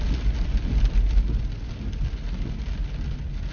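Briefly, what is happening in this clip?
Car driving on a wet highway in rain: a heavy low rumble of tyres and engine under a hiss of rain and spray.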